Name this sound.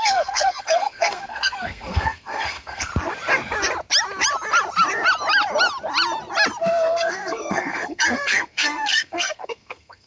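puppy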